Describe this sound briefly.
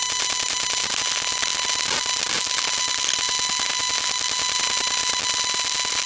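Electromagnetic interference from a wifi router picked up by a telephone pickup coil: a steady high buzz under dense, rapid crackling static.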